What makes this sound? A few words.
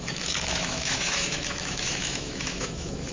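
plastic bag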